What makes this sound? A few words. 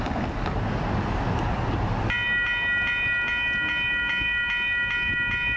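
crossing bell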